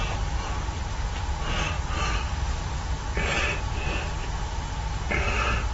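A person's breathing and sniffing close to the microphone, in about six short puffs, over a low steady hum.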